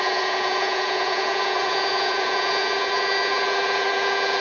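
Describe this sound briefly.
Milling machine's power table feed motor whining as it drives the table along during a dial-indicator sweep of an exhaust manifold flange.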